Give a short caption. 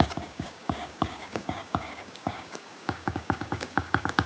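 Apple Pencil tip tapping and writing on an iPad Pro screen covered with a paper-like matte protector: scattered light taps and short scratchy strokes.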